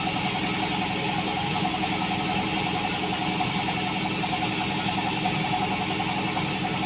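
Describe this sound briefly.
Sawmill bandsaw running steadily while its blade cuts through a beam of salam wood.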